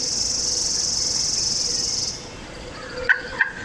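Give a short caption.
Wild turkey calling: two loud runs of rapid, evenly spaced yelps with a few sharp single notes between them, and a Merriam's gobbler gobbling back, fainter and further off.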